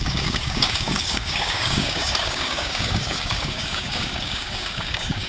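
A pair of bullocks' hooves and a loaded bullock cart's wheels splashing and sloshing through the wet mud of a flooded paddy field: a steady watery churning with irregular low knocks.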